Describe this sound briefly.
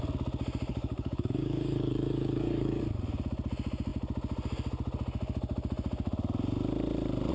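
Dirt bike engine, heard from on board, running under load and revving up and down with the throttle.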